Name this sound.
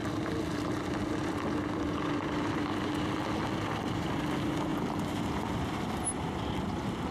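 engine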